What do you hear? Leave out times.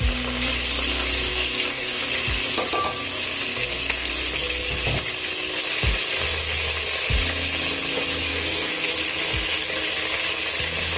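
Chicken pieces sizzling as they fry in hot oil in an aluminium pot.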